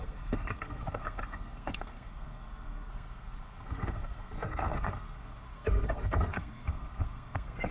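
Computer keyboard typing: key clicks in short, irregular runs as a server name is entered.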